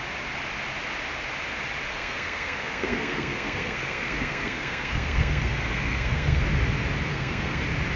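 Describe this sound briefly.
Heavy rain falling steadily.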